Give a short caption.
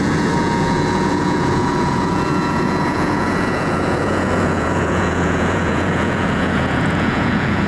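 Heavy earthmoving machinery with diesel engines running steadily under load.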